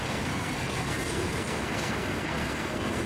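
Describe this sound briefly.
Grain hopper wagons of a freight train rolling slowly past, their wheels clacking irregularly over the rail joints.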